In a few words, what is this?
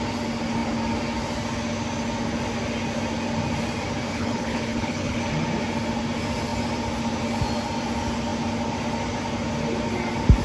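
lathe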